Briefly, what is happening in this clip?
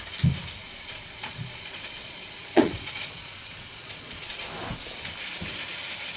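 K'nex ball lift with a claw, its plastic parts clicking and clacking as it carries a ball.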